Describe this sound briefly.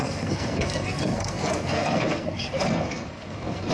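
Mahindra 585 DI tractor's diesel engine running under load while pulling a fully loaded trolley, growing louder as the tractor approaches.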